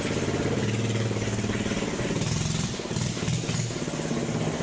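Minibike engine running loud, revving up and down as the throttle is worked.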